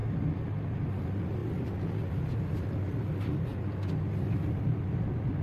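Steady low background rumble, with a few faint scratchy rustles in the middle.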